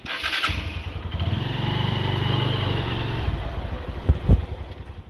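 Motorcycle engine pulling away and riding past close by, growing louder and then fading off. Two sharp knocks about four seconds in.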